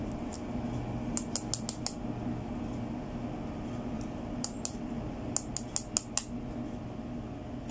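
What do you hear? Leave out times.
Small plastic toy hair clips clicking as they are pinched open and snapped shut.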